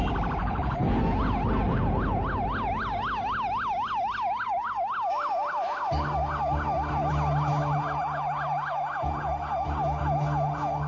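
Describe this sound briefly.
Police car siren in a fast yelp.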